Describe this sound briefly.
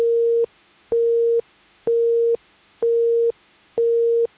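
Isochronic tone.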